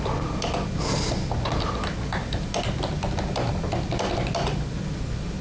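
Computer keyboard typing: a run of faint, irregular keystrokes that stops a little before the end.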